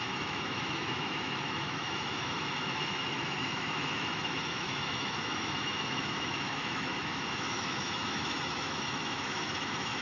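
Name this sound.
aircraft engine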